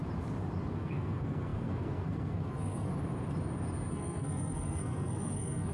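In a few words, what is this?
streetcar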